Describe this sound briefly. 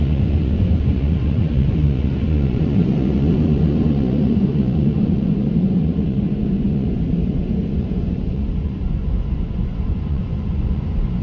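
Car wash air-dryer blowers running steadily, heard from inside the car: a loud, even rumble with a hiss of rushing air.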